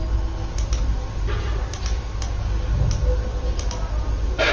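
Computer mouse clicking a handful of times at uneven intervals, over a steady low electrical hum. A short swish of noise comes near the end.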